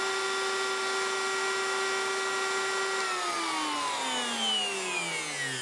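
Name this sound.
router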